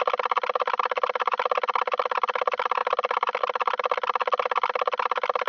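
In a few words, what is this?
buzz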